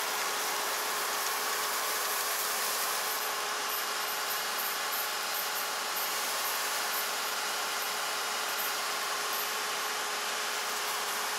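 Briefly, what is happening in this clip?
Four-row rice combine harvester running steadily at close range while cutting lodged rice: its engine and threshing and cutting gear make a constant mechanical noise with a steady pitched hum.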